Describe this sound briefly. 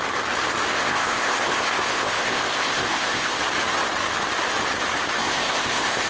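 Rain falling on a tarp.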